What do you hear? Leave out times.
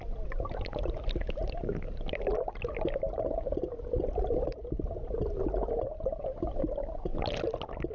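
Swimmer's front-crawl strokes and kicks churning pool water, heard from underwater as a muffled, continuous gurgling with frequent sharper splashes.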